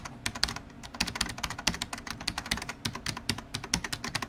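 Keyboard typing: a quick, uneven run of sharp clicks, several a second.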